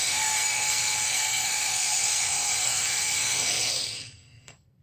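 Electric ducted fans of a small hovering test craft running flat out with a high-pitched whine over a rushing hiss. About four seconds in they wind down in pitch and cut off as the craft sets down.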